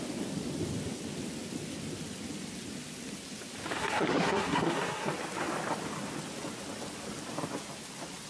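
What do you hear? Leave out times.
Thunder over steady rain.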